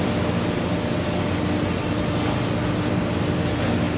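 Low, steady drone of tugboat diesel engines towing a ship on a line, with a constant hum of a few low pitched tones.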